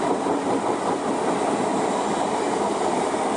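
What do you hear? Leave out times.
A Great Western Railway Intercity Express Train (Class 800/802) passing close by.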